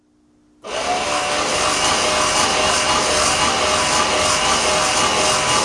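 Linen bus destination rollsign being wound through its route exposures, the sign and its rollers giving a steady mechanical running and rubbing noise that starts abruptly about half a second in.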